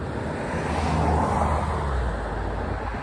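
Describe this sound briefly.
Road traffic: two vehicles passing in turn, each a rising and falling swell of tyre and engine noise, over a low rumble of wind on the microphone.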